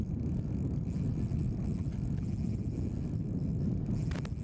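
Wind buffeting the microphone: a loud, rough, steady rumble with no speech, and a few sharp clicks near the end.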